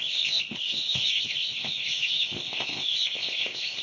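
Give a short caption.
A crowd of baby chicks peeping continuously, many short high cheeps overlapping in a dense chorus.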